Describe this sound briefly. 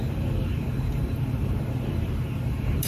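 Steady low rumble of background noise.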